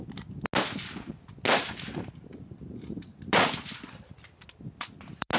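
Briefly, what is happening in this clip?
Rifle fire along a firing line during a rapid-fire string: about half a dozen loud shots at uneven intervals, each with a short echo, and fainter shots between them.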